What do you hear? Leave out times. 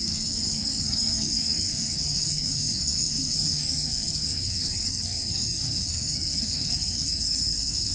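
Steady, unbroken high-pitched chorus of summer cicadas singing, over a low continuous rumble.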